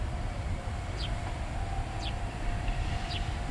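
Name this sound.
bird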